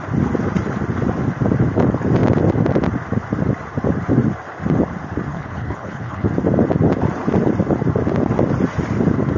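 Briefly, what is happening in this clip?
Water splashing and sloshing as a man washes himself with the water and wades about in an open pool, with wind buffeting the microphone. The sound rises and falls unevenly.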